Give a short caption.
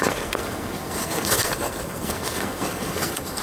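Close-up handling of a canvas poncho and cord on a wooden pole tripod.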